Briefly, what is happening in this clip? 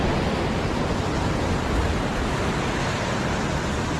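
Sea surf churning and breaking over the rocks at the foot of a cliff, a continuous rush of white water, with wind on the microphone.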